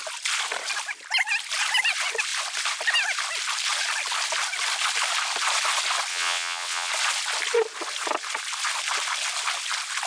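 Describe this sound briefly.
Steady rush of river rapids, with some splashing close by.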